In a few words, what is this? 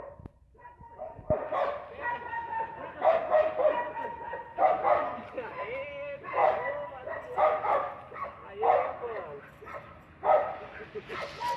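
dog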